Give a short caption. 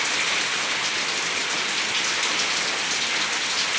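Rain falling steadily onto a paved yard, a continuous even hiss of drops.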